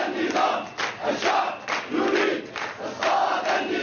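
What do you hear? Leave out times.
A large crowd of protesters chanting a slogan in unison, in loud rhythmic pulses, with hand clapping keeping the beat.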